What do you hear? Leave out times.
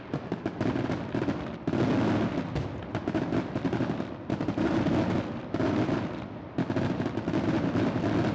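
Aerial fireworks display: shells bursting in rapid, overlapping volleys of bangs and crackle, with hardly a gap between reports.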